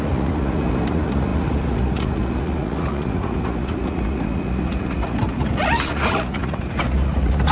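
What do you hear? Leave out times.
Steady low rumble of a car running, heard from inside the cabin.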